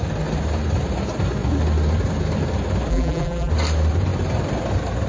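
Engine of a heavily lowered pickup truck running at low revs as it creeps along, a deep rumble that swells and eases every second or two. A single short tick sounds about four seconds in.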